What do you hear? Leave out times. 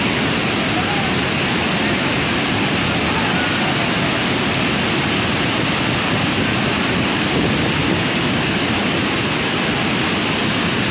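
Muddy floodwater of a river in spate rushing past in a steady, loud, unbroken roar of water.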